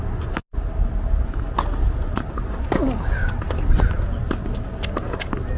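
Tennis ball being struck by rackets and bouncing on a hard court during a rally: scattered sharp pops over a low outdoor rumble, with a brief dropout about half a second in where the recording cuts to the next point.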